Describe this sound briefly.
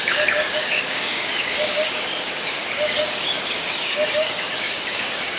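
Many songbirds singing over one another in chirps and trills, with a low short call repeating steadily underneath.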